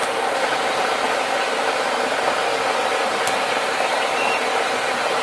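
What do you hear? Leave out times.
Air-mix lottery ball machine running: a steady blower whir with a constant hum, and the plastic balls tumbling in the clear globe. A few faint clicks stand out.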